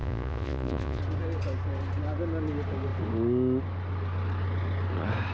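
People talking, with one voice drawn out loudly about three and a half seconds in, over a steady low hum.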